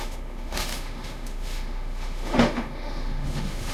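Cardboard box flaps being pulled open and handled, with rustling and scraping and one louder knock about two and a half seconds in.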